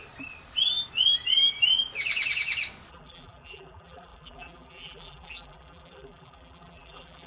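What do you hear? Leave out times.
Small garden birds chirping and calling in scattered bursts of high notes, some sweeping upward.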